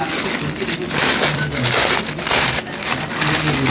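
Rustling and crinkling of lightweight suit fabric being handled and moved about, in several short rustles.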